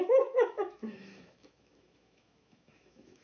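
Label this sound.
voice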